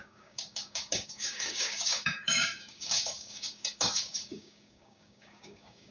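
Metal fork clinking and scraping against a baking dish of lasagna: a quick run of sharp clicks and scrapes that stops about four and a half seconds in.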